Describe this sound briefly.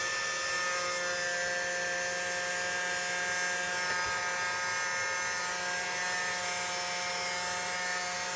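The built-in fan of a cheap 8032 SMD hot air rework gun running steadily at speed: a whine of several steady tones over a light rush of air.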